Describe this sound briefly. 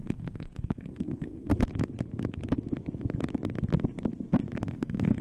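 Waterfall pouring into a pool close by, a steady rush, with water spattering directly on the camera's microphone.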